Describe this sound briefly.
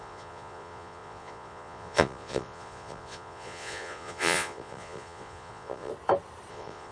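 Scattered sharp clicks and knocks of steel drill bits and a wooden-handled hand tool against a small oak box and wooden workbench.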